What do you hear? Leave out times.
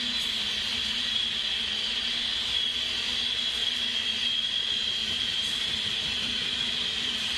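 Freight train of ballast hopper cars rolling steadily past on the rails, a continuous low rumble under a steady high-pitched ring from the wheels.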